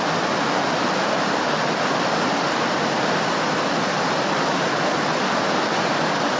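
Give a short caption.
River rapids: white water rushing over and around boulders in a steady, unbroken wash of sound.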